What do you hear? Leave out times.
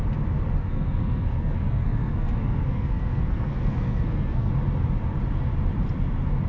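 Steady low tyre and wind noise inside the cabin of a Tesla Model S Plaid driving on the motorway, with a few faint steady high tones.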